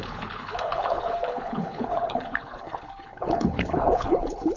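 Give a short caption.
Underwater bubbling and gurgling.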